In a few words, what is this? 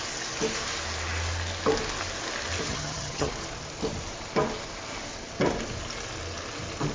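food sizzling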